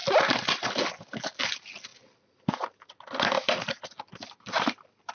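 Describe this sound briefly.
Wrapping torn and crinkled by hand as a sealed box of football trading cards is opened, in irregular crackling clusters with sharp clicks and knocks as the box and cards are handled.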